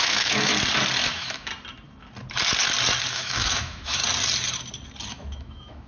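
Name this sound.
power drill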